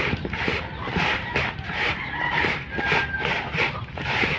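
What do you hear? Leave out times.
Hands squeezing and tossing a mix of salt, seasoning and sliced onions and peppers in a plastic basin.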